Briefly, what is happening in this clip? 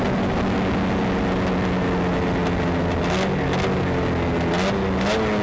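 Racing snowmobile's two-stroke engine at full throttle, very loud as heard from the sled itself.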